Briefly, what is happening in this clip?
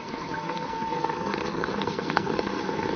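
Water rushing from a tap into a tank at a boosted flow of about 12 litres a minute, driven by a Salamander HomeBoost mains booster pump.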